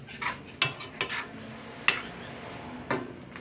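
Metal spoon stirring pork in sauce in a metal wok, clinking and scraping against the pan in irregular sharp clinks, the loudest about two seconds in.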